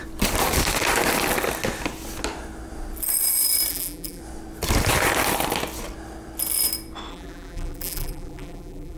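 Roasted coffee beans poured into a small glass cup in several short rattling pours, then a few beans dropped in by hand near the end to top up the dose.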